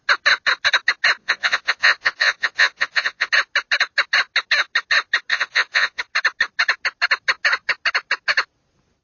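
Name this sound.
chukar partridge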